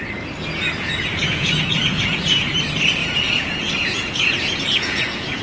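Many small birds chirping, a dense chorus of short high calls that goes on without a break.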